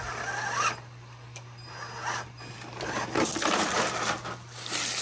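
Laegendary Grando 1:10 scale RC crawler's brushed motor and gear drivetrain whirring as it drives through thick brush. A loud, rough burst of brush noise comes about three seconds in.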